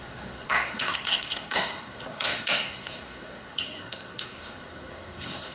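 Sharp metal clinks and clicks from a valve spring compressor on a Vortec 8.1 big-block cylinder head as the valve springs are compressed and the keepers come free, some clinks ringing briefly. There is a quick cluster of clinks in the first three seconds, then two lighter ticks and a soft rustle.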